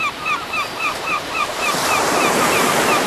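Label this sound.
ocean surf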